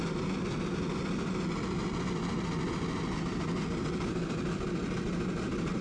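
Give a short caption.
1928 Lima Shay geared steam locomotive running along narrow-gauge track, heard close up: a loud, steady mechanical drone that holds even throughout.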